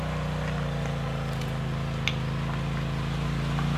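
Side-by-side UTV engine running at a steady low drone, slowly getting louder as the machine comes down the rock ledges.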